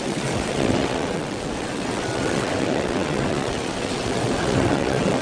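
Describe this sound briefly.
Ocean surf washing in, swelling and ebbing in slow waves, with a few faint high chirps.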